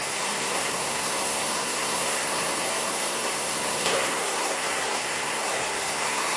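1949 Revere P-90 8mm projector running with its clutch engaged, motor, cooling blower and mechanism whirring steadily after spinning up in the first moment, with one small click about three and a half seconds in. The mechanism is running dry, not yet oiled.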